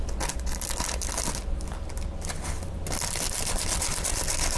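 A small plastic seasoning-flake sachet, such as those packed with Buldak ramen, is torn open with sharp rustles. About three seconds in, it crinkles rapidly as it is shaken and the flakes are sprinkled over the noodles.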